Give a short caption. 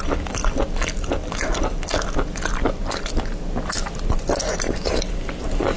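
Close-miked biting and chewing of cooked abalone meat: a dense run of wet mouth clicks and crunchy bites picked up by a lapel microphone at the eater's collar.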